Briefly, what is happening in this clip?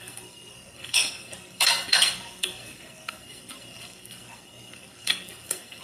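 Metal spoons clinking against ceramic plates and bowls while food is served and eaten: a handful of separate clinks.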